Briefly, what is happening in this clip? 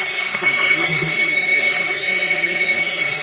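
Home-made CNC router engraving a copper-clad circuit board with a fine bit: the spindle runs with a steady high whine over a steady hiss. Lower hums from the axis drives shift in pitch as the moves change.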